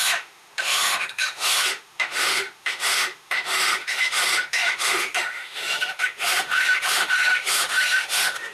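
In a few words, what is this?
hand file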